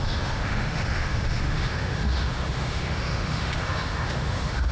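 Small birds chirping in quick, repeated short calls, over a steady low rumble with a couple of soft thumps.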